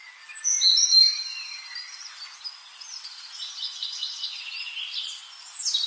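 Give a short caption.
Songbirds singing: a run of high chirps and quick trilled phrases.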